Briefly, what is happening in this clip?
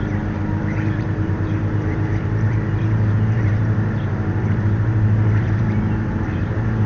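Steady low mechanical or electrical hum with a deep base tone and a higher overtone, swelling and easing slightly in loudness.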